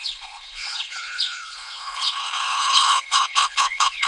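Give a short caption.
Domestic chickens clucking in many short repeated calls, with a rooster crowing, and small birds chirping in the background.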